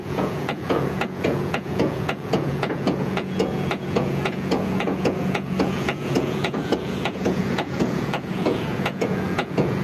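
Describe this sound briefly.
Amusement-ride machinery running.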